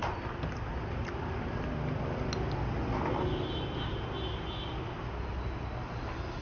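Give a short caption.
Steady road-traffic rumble from passing vehicles, with scattered sharp clinks of a metal spoon and chopsticks against a soup bowl.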